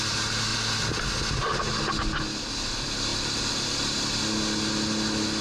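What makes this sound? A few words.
jet ski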